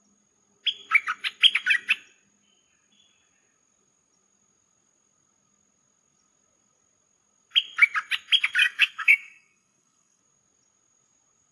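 A caged decoy bulbul sings two short, rapid phrases of several quick notes each, one about half a second in and one about seven and a half seconds in, with silence between.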